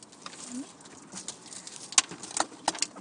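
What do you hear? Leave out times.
Ferrets tugging and chewing at a raw chicken carcass: irregular sharp clicks and light rustling.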